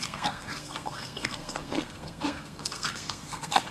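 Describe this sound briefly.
Close-miked biting and chewing of a crunchy, crumbly food.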